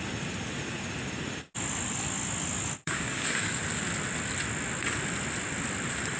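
Insects keeping up a steady, high-pitched drone over faint outdoor hiss, broken by short silent gaps where the clips change, with one sharp click past the middle.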